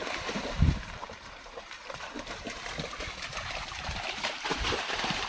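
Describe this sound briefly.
Water splashing and trickling as a dog runs through a shallow stream.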